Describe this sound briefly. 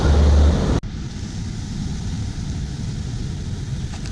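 Ocean surf breaking and washing ashore, with wind rumbling on the microphone.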